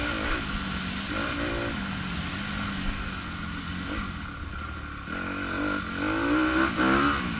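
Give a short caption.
A 2016 Honda CRF250R's single-cylinder four-stroke engine revving up and down with the throttle as the dirt bike is ridden hard over rough ground.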